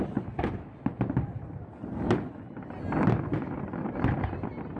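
Aerial fireworks display going off: a rapid, irregular run of bangs and crackling bursts over a low rumble, with the loudest reports about two and three seconds in.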